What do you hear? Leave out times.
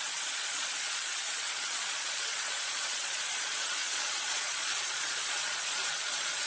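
Arc welding on a steel car door in four short runs, each starting and stopping abruptly.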